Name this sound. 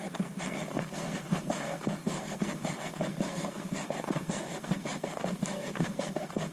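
footsteps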